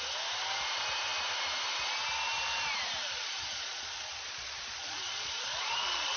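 Electric hand drill boring an angled hole into a teak apple, run twice: each time the motor whine rises as it spins up and holds. The first run winds down about two and a half seconds in, and the second cuts off shortly before the end. A steady loud hiss lies under both.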